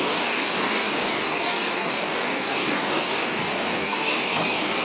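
The Ganges in spate, rushing fast and churning into waves along the ghat steps: a steady, even wash of water noise.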